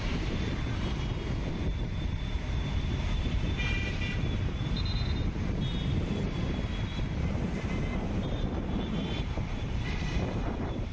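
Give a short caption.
Road traffic on a wet road: a steady rumble of engines and tyre hiss from passing cars, vans, motorbikes and auto-rickshaws.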